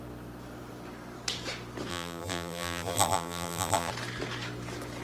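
A microfiber cloth wiping fingerprints off the panels of a large-scale RC buggy: short rubbing and rustling strokes with sharp little clicks and taps, starting a second and a half or so in, over a steady low hum.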